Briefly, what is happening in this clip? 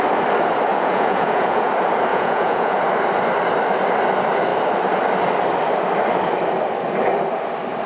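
JR West 683 series 4000 limited-express electric train passing through a station at high speed.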